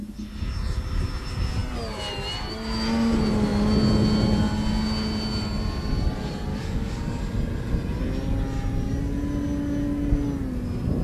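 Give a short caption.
Electric motor and propeller of an Avios Grand Tundra RC bush plane flying on a six-cell battery.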